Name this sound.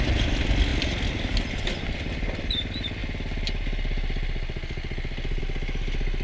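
go-kart engine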